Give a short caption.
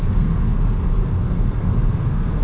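A 2020 Seat Ibiza 1.0 TSI, a three-cylinder turbo petrol, driving at a steady pace, heard from the driver's seat: a constant low rumble of engine and road noise with no revving or gear changes.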